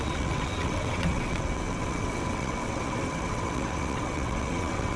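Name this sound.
machinery hum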